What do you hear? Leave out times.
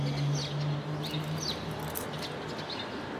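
Small birds chirping repeatedly over outdoor street background noise.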